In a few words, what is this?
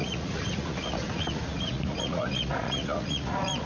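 goose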